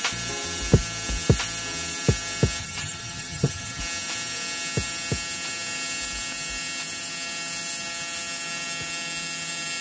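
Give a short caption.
Steady electrical mains hum.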